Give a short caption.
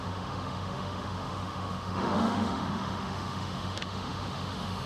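Diesel engine of a 250-tonne mobile crane running steadily under load while lifting a 75-tonne workboat.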